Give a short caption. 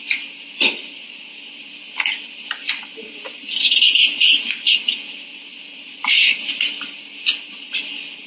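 Intermittent rustling and clicking handling noises picked up by a courtroom microphone over a steady low hum.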